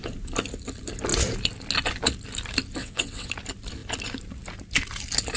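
Close-miked chewing of a mouthful of spicy seblak: a run of short, irregular clicks and crunches, busier near the end.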